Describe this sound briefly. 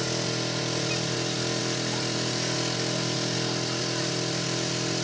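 Motorboat engine running at a steady speed: an even, unchanging drone with a steady hiss over it.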